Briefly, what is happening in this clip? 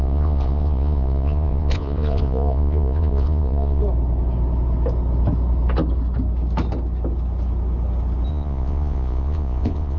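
A boat's engine runs steadily with a low hum.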